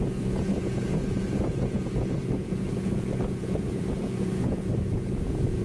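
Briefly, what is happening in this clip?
Speedboat engine running steadily at cruising speed, an even drone heard from inside the covered passenger cabin, with wind rushing past.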